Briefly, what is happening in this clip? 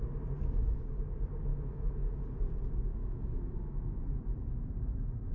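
Road and tyre rumble heard inside the cabin of a Tesla Model 3 on the move, a steady low drone with no engine note from the electric car.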